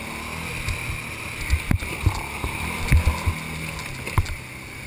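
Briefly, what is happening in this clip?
ATV engine running along a rough dirt trail, its pitch rising and falling with the throttle. Several sharp knocks come as the machine jolts over bumps.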